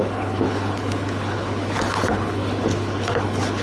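A kitchen knife cutting through a frozen bait fish on a plastic cutting board, giving a few short clicks and knocks, the loudest about two seconds in. A steady low hum runs underneath.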